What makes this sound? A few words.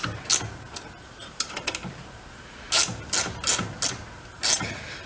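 ratchet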